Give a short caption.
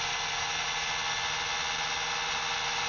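Small electric window motor running on a Bedini pulse circuit: a steady, unchanging whine.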